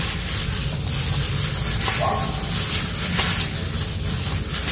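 Wet glass noodles dressed with soy sauce and sesame oil being tossed and squeezed by a plastic-gloved hand in a stainless steel bowl: soft, steady squelching and rustling.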